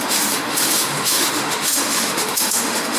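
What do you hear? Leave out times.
Handling noise of a hard plastic hip pad being pushed into the slot of a stretchy compression girdle: fabric rustling and plastic scraping.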